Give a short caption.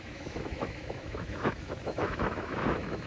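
Mountain bike riding over a rough dirt trail: wind noise on the microphone and tyre noise.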